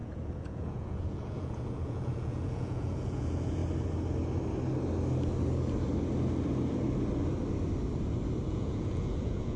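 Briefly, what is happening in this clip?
A motorboat's engine droning as it runs past in the inlet.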